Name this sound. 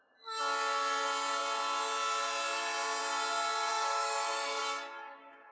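train horn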